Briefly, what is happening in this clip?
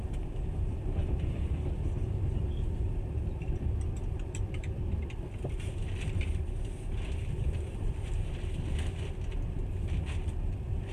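Passenger train carriage running at speed, heard from inside: a steady low rumble with a constant hum and scattered short clicks and rattles.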